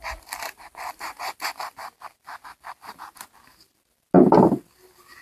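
A quick rhythmic run of light scraping strokes, about five a second, that stops after about three and a half seconds. A brief loud thump follows about a second later.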